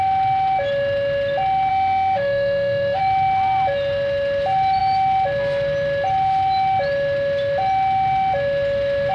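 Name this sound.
level crossing alarm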